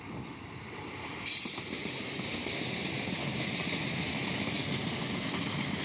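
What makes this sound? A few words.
freight train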